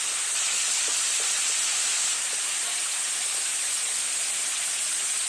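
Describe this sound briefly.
Heavy rain and hail pouring down: a steady, loud rushing hiss with a few faint, scattered ticks.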